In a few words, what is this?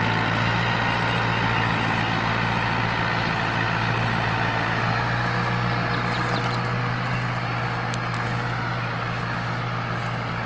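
tractor engine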